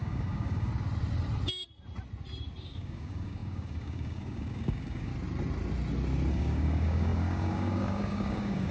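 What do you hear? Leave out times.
Motorcycle engine running as the bike rides off down the road, its pitch rising as it speeds up, with a vehicle horn tooting.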